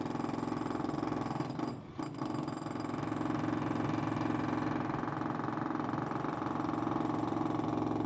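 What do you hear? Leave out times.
Dongcheng electric demolition hammer with a chisel bit pounding and breaking up a hard reinforced concrete floor slab.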